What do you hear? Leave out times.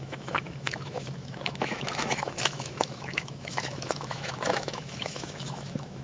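Close-miked chewing and mouth sounds of someone eating a soft pastry.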